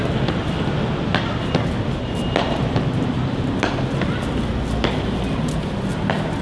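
Sharp taps at a slow, even pace, about one every second and a quarter, over a steady low hum.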